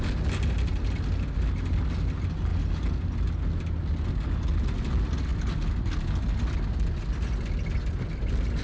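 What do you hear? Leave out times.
Rally car running: a loud, steady low rumble of engine and road noise.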